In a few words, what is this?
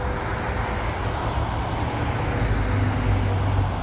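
steam locomotive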